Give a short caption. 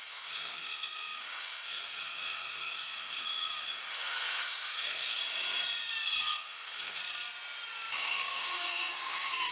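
Angle grinder with a thin cut-off disc cutting through a steel saw blade.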